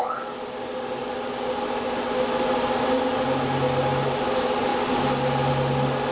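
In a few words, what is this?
milling machine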